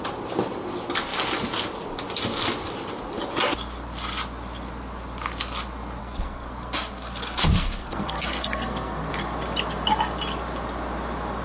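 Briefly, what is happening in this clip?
Kitchen preparation sounds: a cardboard box of pancake mix being handled, milk poured into a glass beaker, and a kitchen knife cutting through a kabocha squash onto a wooden cutting board. Clicks and knocks of utensils and containers run throughout.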